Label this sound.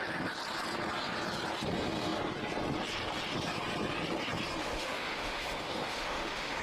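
exothermic cutter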